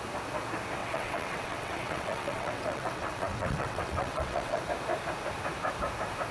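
Distant steam locomotive working, its exhaust beats coming at about four a second and growing louder from about halfway through. The sound turns suddenly louder just before the end.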